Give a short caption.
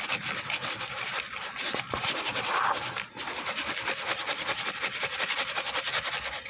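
Dry crumbled cement being scraped and scooped with a plastic bowl, poured and rubbed between the hands. The sound is a continuous gritty rasping crunch.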